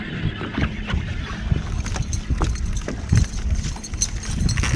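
Small waves lapping and slapping against a boat hull in choppy water, with scattered light knocks and a steady low rumble underneath.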